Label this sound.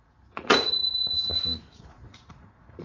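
washing machine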